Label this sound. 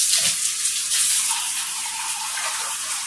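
water tap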